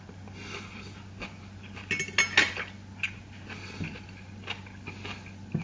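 Metal fork clinking and scraping on a dinner plate, with a burst of clatter about two seconds in and single light taps after, over a steady low hum.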